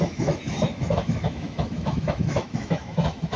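Wheels of a South Western Railway electric multiple unit clattering over rail joints and pointwork as it moves off, a quick run of sharp clicks, several a second, over a low rumble.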